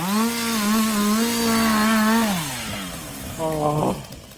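Two-stroke chainsaw revving up to full speed and running high for about two and a half seconds as it cuts into a tree, then dropping back.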